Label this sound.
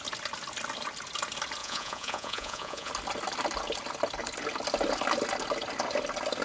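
pouring water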